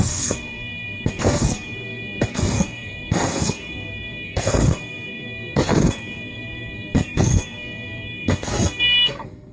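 Electrosurgical generator (Elektrotom 400) arcing to a screwdriver in cutting mode: about eight short hissing arcs, roughly a second apart, over the unit's steady high activation tone. Both stop about nine seconds in.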